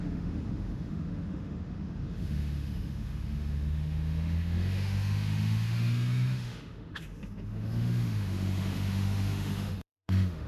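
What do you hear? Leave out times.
Ford AU Falcon with an aftermarket cat-back exhaust, heard from inside a following car: a low rumble.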